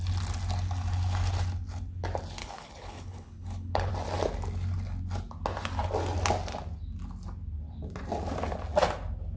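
Foam-bead slime (floam) being pressed, squeezed and pulled from its plastic tub by hand. It gives crackling, crinkling noises in about seven separate bursts of up to a second or so, over a faint steady low hum.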